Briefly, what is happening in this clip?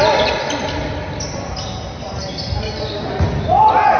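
Indoor volleyball rally: several sharp hits of hands and arms on the ball and the ball striking the hardwood floor, with players shouting calls to each other. Everything rings with the echo of a large gym hall.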